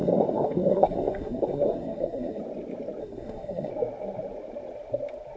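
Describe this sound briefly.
Muffled underwater sound heard by a GoPro submerged in a swimming pool: water churning and bubbling, dull, with almost no treble.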